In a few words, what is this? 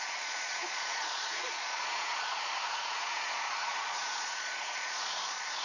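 hair dryer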